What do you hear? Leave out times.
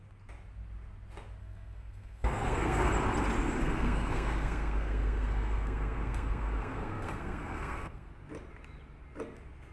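Small hand blade ticking and scraping as it cuts grooves into a sneaker's rubber outsole.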